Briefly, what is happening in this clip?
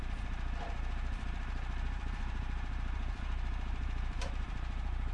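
Woodland Mills HM126 band sawmill's small gas engine running steadily at an even pitch.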